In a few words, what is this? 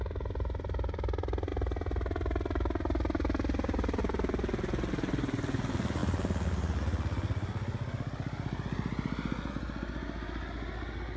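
aircraft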